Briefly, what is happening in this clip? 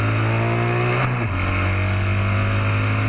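Motorcycle engine heard through a bike-mounted camera.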